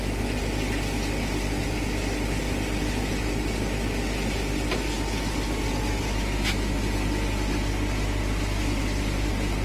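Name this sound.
ratchet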